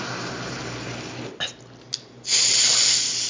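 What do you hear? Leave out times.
Beer poured from a large plastic bottle into a glass: a steady splashing pour whose pitch rises as the glass fills.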